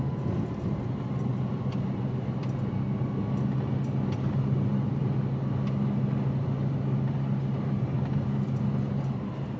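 HGV container truck's diesel engine running steadily at a constant cruise, heard from inside the cab with tyre and road noise and a few faint clicks.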